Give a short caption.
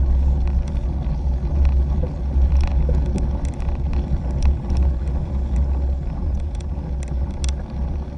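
Bike-mounted action camera riding a cyclocross bike over a bumpy dirt and grass course at about 10 mph: a steady low rumble of wind and tyre noise, with frequent sharp rattles and knocks as the bike jolts over the rough ground.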